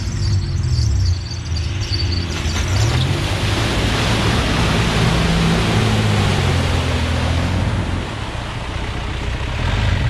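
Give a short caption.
Off-road 4x4 engines revving hard through deep mud, the pitch rising and falling again and again as the wheels spin and churn mud and water.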